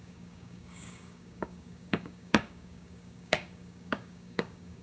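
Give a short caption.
Small wooden toy pieces knocking against wooden blocks as a blue peg is moved and set down among them: about ten sharp clicks at uneven intervals.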